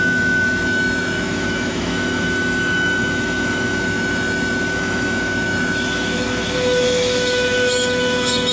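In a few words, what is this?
CNC router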